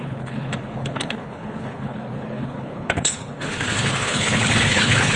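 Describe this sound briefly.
Hammer blows on a steel bar held against the front axle spindle of a Kubota L2201 tractor: a long run of sharp metallic taps and clinks, with one heavier knock, as the seal on the spindle is driven.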